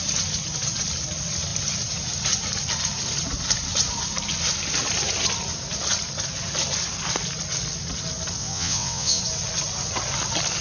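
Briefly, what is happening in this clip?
Dry leaf litter rustling and crackling in short irregular bursts as a macaque walks across the forest floor. Under it runs a steady high hiss and a low rumble.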